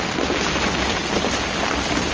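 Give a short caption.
Steady rain falling: an even hiss made of many small drop ticks, with a few louder drops now and then.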